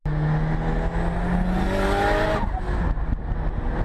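Mitsubishi Evo's turbocharged four-cylinder engine accelerating hard, heard from inside the cabin. Its pitch climbs steadily, with a rising hiss, for about two seconds and then drops abruptly at a gear change. After that it runs on steadily under road and wind noise.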